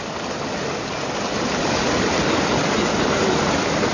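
Fast-flowing river water rushing and splashing over boulders close by: a steady, even rush, a little louder after about two seconds.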